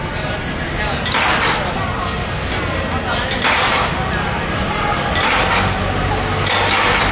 Cianjhen, Kaohsiung - Afternoon Park Corner
高雄市 (Kaohsiung City), 中華民國